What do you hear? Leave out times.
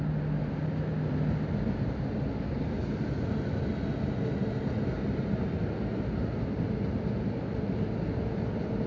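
Hamburg S-Bahn class 490 electric multiple unit approaching and passing, growing steadily louder as it nears.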